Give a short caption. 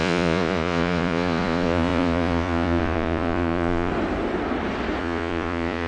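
Airbus A380's jet engines, a loud rumble that fades slowly as the aircraft moves away, with the high whine dying out first.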